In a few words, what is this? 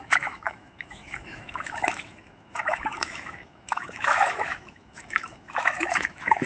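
water splashing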